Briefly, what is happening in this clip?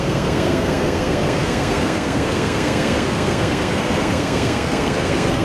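Hukou Waterfall on the Yellow River in summer flood: a huge volume of muddy water pouring over the falls, heard as a steady, unbroken rush of noise.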